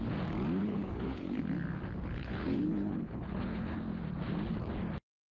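Dirt bike engine heard from the rider's helmet camera, its pitch rising and falling again and again as the throttle is worked through the track's corners and jumps, with wind rush on the microphone. The sound cuts off suddenly about five seconds in.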